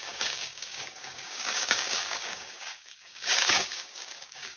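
Plastic bubble wrap crinkling and rustling as hands unwrap it, in irregular bursts, loudest about one and a half and three and a half seconds in.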